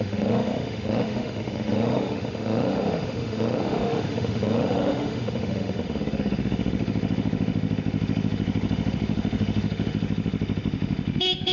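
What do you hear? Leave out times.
2012 Kawasaki Ninja 250R's parallel-twin engine running at idle.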